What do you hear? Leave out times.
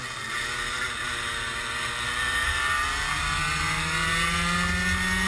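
Onboard racing kart engine running hard, its revs climbing on the straights and dropping for the corners several times over.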